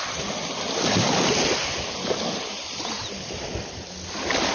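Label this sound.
sea waves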